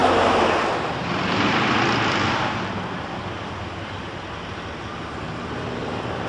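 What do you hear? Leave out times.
Street traffic.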